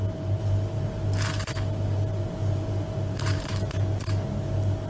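Chocolate chips being handled and picked from a small ceramic bowl: short rustling, clicking bursts about one and a half seconds in and twice more later, over a steady low hum.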